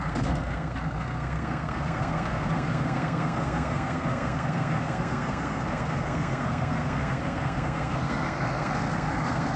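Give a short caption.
Ursus 1014 tractor's diesel engine running steadily while it pulls a Krone round baler at work in hay.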